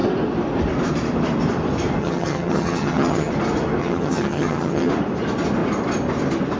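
Water ride's boat carried along in the dark: a steady mechanical clatter of rapid clicks over rushing water.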